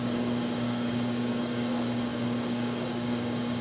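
Steady electrical mains hum with a faint even hiss underneath.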